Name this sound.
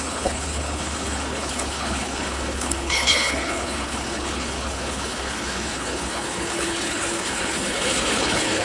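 truck engine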